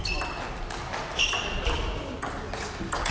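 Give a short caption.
Table tennis balls being struck, sharp clicks and short high pings off bats and table, coming in quick runs with pauses between rallies. Voices can be heard in the background.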